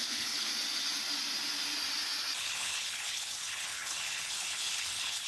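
Tap water pouring in a steady stream into a blue plastic bucket, filling it: a continuous splashing rush. Its bright hiss drops away about two and a half seconds in, leaving a duller splash.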